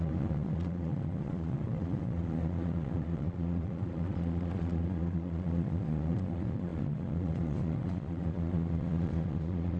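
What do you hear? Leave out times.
Airbus A321-231's two IAE V2500 turbofan engines at takeoff thrust, heard inside the cabin from a seat over the wing: a loud, steady rumble with a faint high hum, through the takeoff roll and liftoff.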